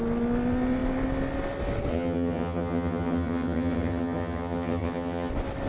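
Sport motorcycle engine pulling under acceleration, its pitch climbing slowly and dropping with an upshift about two seconds in. Wind rushes over the rider's microphone.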